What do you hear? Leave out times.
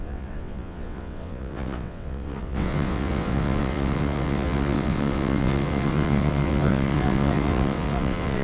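Steady drone of a parked Boeing 787 Dreamliner's cabin air conditioning.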